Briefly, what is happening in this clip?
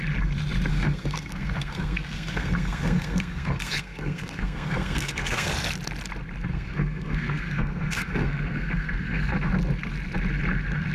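Kiteboard skimming fast over choppy sea, heard close to the board: a steady rush of water and wind buffeting the microphone.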